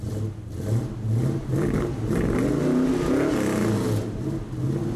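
Race car engines revving, their pitch rising and falling and loudest around the middle.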